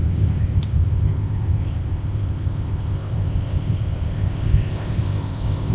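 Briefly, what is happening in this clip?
Steady low rumble of outdoor background noise.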